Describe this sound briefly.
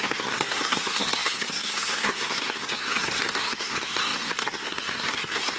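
Steady rain pattering on the tarp overhead, a dense hiss made of many fine drop ticks.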